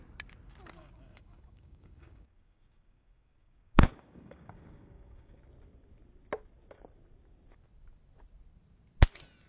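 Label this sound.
gunshot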